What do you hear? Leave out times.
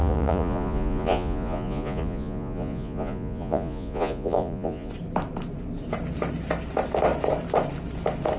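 A metal fork clicking and scraping against a dish in irregular short taps while stirring a flour batter.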